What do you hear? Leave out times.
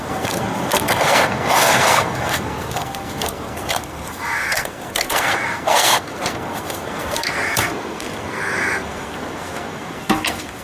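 Scattered sharp clicks and knocks of food and utensils being handled, with birds calling now and then in the background.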